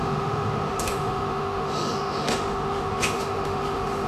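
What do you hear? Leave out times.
A person eating fried gourami and rice by hand: scattered short soft clicks and smacks of chewing and fingers on the plate, about a dozen across the stretch, over a steady background hum.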